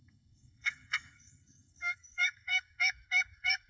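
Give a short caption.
Hunter's turkey call imitating a hen.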